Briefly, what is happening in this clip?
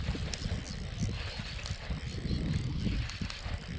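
Shimano Stradic Ci4+ spinning reel being cranked, its gears and bail whirring with a fine ticking, over a heavy uneven rumble of wind buffeting the microphone.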